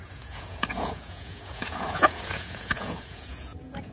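Steel ladle stirring and pressing thick semolina-and-milk dough in an iron kadai, with a few sharp clinks and scrapes of the ladle against the pan.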